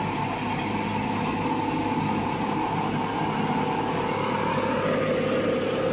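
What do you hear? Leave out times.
Railway track tamping machine (sleeper packing machine) with its diesel engine running, a loud continuous drone with several steady tones.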